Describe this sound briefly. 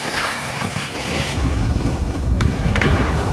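Skis hissing over snow with wind rushing on the microphone.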